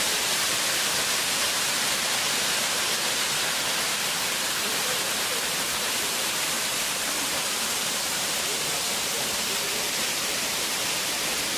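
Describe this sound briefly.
Waterfall rushing steadily down a rock face: an even, unbroken hiss of falling and splashing water.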